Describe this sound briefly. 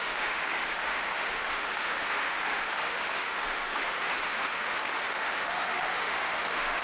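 Concert-hall audience applauding steadily, a dense even clapping that holds at one level, with a few brief voices heard over it.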